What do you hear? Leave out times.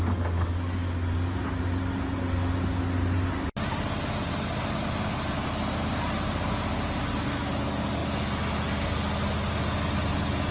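A heavy diesel engine running steadily.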